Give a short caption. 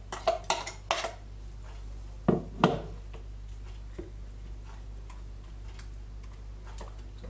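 A spoon scraping and clinking against a stainless steel mixer-grinder jar as wet ground masala paste is scooped out: a quick run of sharp metallic clinks.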